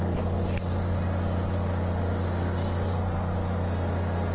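An engine running steadily at constant speed, a loud low drone, with a brief click about a second in.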